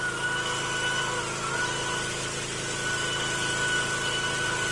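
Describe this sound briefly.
Gas-engine pressure washer driving a sewer jetter.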